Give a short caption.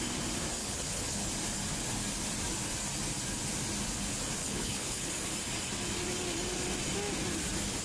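Chana roasting machine running: a steady, loud hiss and rumble from its furnace and turning roasting drum.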